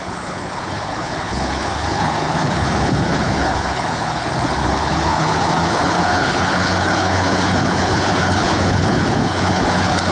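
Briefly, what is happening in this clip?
Class 143 Pacer diesel multiple unit pulling away.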